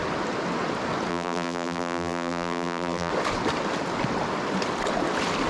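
Shallow river water running steadily over stones, with a few short splashes or knocks in the second half.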